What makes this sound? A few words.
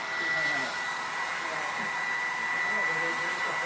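hair dryer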